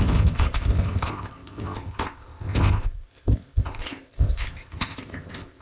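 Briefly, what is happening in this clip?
Clunks, knocks and rattles of a scooter being set up and strapped down on a motorcycle lift.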